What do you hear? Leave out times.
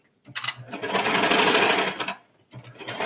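Serger (overlocker) running in three runs.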